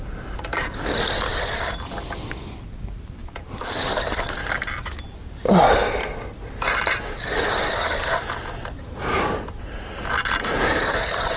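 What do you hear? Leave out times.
Irregular scraping and crunching handling noise from a fishing rod and spinning reel being worked to free a hooked catfish that is hung up in submerged brush, with a few louder sudden sounds.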